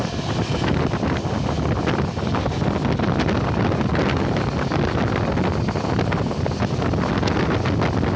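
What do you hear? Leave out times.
Wind buffeting the microphone over the steady rumble and rapid clatter of a goods train's covered wagons passing close by on the next track at high speed, heard from the open door of a moving train.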